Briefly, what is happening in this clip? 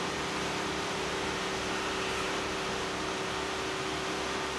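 A thump and a short beep.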